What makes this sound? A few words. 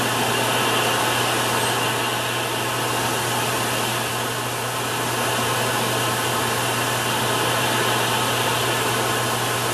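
background noise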